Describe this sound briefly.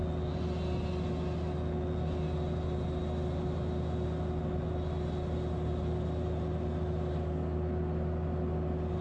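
Vermeer S800TX mini skid steer engine running steadily while pulling a tree over by a rope tied to its attachment.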